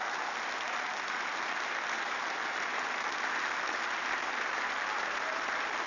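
Large congregation applauding steadily.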